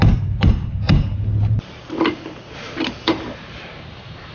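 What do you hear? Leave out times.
Hand-tool work tightening an underslung spare tire's mount.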